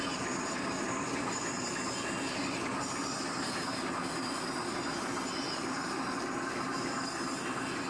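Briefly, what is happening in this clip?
A 6 mm plastic straw bending machine running steadily: its rotary drum and straw clamps make a continuous rapid clatter.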